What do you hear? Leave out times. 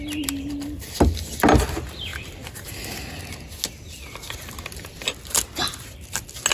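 The old rotten leather washers and spacers of an Estwing hatchet handle scraping and clicking as they are twisted and worked off the steel tang by hand.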